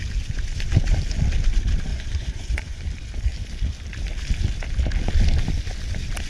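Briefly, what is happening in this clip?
Specialized Demo 7 downhill mountain bike descending a wet, muddy trail at speed: tyres squelching and spraying through mud and the bike rattling over bumps, with wind rumble on the mic.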